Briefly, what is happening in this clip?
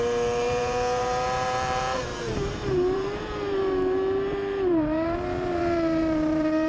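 Yamaha YZF-R6's inline-four engine revving hard at racing speed, its pitch sweeping down and back up over and over as the bike slows and accelerates, with a few sudden jumps in pitch. Constant wind noise runs beneath it.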